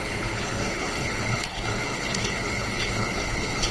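A metal can turned upside down on a parchment-lined baking tray to release a loaf of canned dog food, giving one sharp click and a few faint taps, over a steady background hum.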